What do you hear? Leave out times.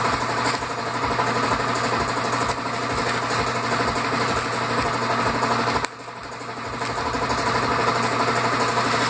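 A small handheld electric tool running steadily as it carves polystyrene foam.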